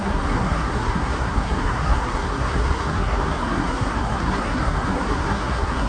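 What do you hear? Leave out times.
Flowing river water rushing steadily, with a low wind rumble on the microphone.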